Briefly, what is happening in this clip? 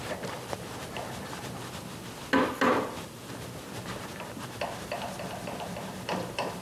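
A small soft-faced hammer tapping a steel workpiece clamped on a milling machine table.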